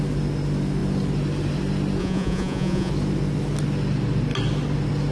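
Steady low machine hum with a few faint light ticks in the second half.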